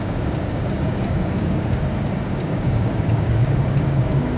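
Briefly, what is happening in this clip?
Car engine and tyre noise heard from inside the cabin during a slow turn on snowy pavement.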